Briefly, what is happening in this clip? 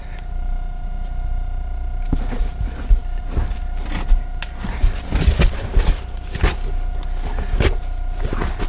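Irregular knocks, scuffs and thumps of a person making his way through a narrow dug-out tunnel, with handling noise from the camera he carries; a faint steady hum runs underneath.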